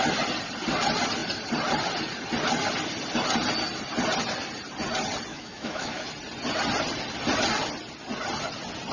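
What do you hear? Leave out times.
Automatic wire mesh welding machine running.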